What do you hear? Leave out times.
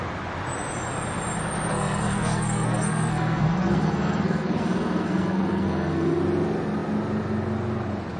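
Diesel engines of a slow procession of fire trucks running as they pass one after another, with the engine pitch rising and falling as they move.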